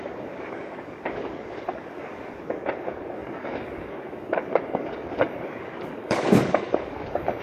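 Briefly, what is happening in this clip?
Consumer fireworks and firecrackers going off: a steady crackle of many small pops and distant bangs.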